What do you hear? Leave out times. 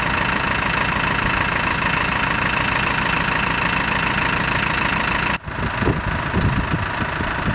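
Diesel engine of a Star 12-185 fire truck idling steadily.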